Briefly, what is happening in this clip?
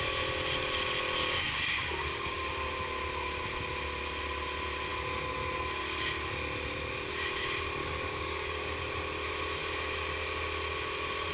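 Go-kart engine running hard, heard from on board the kart.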